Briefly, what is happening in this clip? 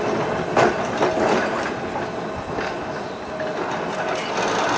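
Electric tram running slowly over the curved depot-yard tracks, its wheels clicking over rail joints and points.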